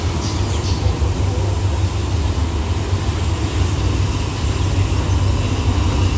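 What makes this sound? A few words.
diesel locomotive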